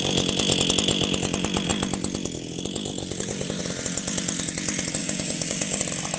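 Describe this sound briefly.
Two-stroke chainsaw engine revved up and down again and again, its pitch rising and falling with each blip of the throttle.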